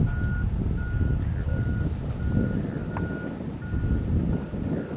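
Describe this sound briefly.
Insects, crickets or katydids, buzzing steadily in a high chorus, one layer pulsing quickly, over a fluctuating low rumble of wind on the microphone.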